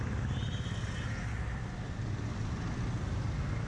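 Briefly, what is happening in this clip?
A motorcycle riding in city traffic: the engine and a steady rumble of wind on the microphone.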